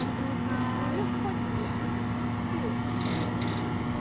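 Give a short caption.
A boat engine running at a steady pitch across the water.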